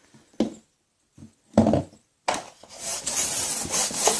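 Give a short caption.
Ball pump inflating a Select football through a needle.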